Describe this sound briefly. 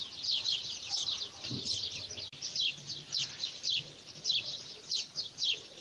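Small birds chirping.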